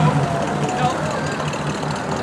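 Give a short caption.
Several cars pulling away one after another at low speed, their engine notes swelling and fading.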